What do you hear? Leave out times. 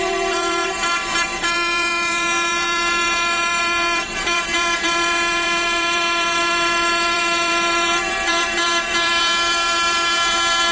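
Horns of a convoy of coaches sounding continuously in protest, several horns overlapping in a sustained chord that shifts as horns join and drop out.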